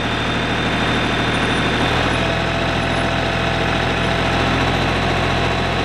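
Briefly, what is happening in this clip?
Kioti CK-series compact tractor's diesel engine running at idle while its hand throttle is set.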